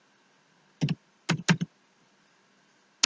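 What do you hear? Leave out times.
Computer keyboard typing: irregular single keystrokes and quick runs of several keys.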